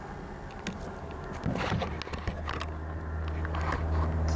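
Handling noise from the camera being moved: a handful of sharp clicks and knocks between about one and a half and three seconds in, and one more near four seconds. A low steady hum comes in at the first knock and slowly grows louder.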